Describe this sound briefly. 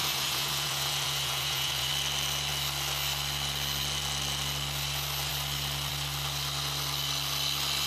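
Rupes random-orbital machine polisher running steadily with its pad on the paint, compounding a white car panel: an even, unchanging motor drone with a faint high whine.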